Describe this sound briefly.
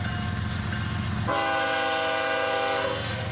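CSX diesel freight locomotive's multi-chime air horn sounding the grade-crossing signal: long, long, short, long, with the final blast the longest. Under the horn, the lead diesel locomotives run at a steady low rumble and the coal hopper cars rumble along the rails as they pass.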